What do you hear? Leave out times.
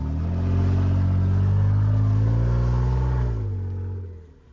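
Off-road Jeep engine working under load on a rock climb.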